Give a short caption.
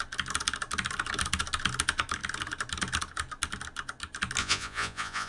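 Sustained fast typing on a Ducky Shine 7 mechanical keyboard with tactile Cherry MX Brown switches: a dense, continuous run of keystrokes, smooth, with no rattle or ping from the stabilizers.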